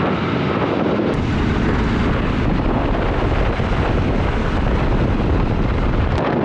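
Wind buffeting the camera microphone of a moving motorcycle, a heavy low rumble over road noise, strengthening about a second in and easing near the end.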